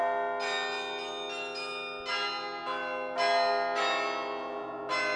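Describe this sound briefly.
Carillon bells of the Laura Spelman Rockefeller Memorial Carillon played from the baton keyboard: a quick stream of struck bell notes that overlap as they ring on, over lower bells left sounding underneath.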